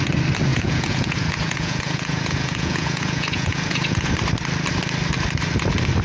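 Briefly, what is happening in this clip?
A harness horse trotting fast on a paved road, its hooves clip-clopping rapidly and continuously, with voices in the background.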